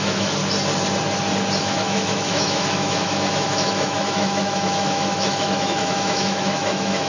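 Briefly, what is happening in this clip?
Naswar grinding machine running, its steel drum turning under a heavy metal pestle that grinds the tobacco mix.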